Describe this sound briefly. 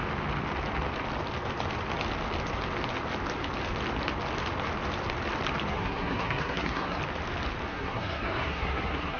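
Steady rain falling on a sheet-metal roof: an even hiss dotted with many small, sharp drop ticks.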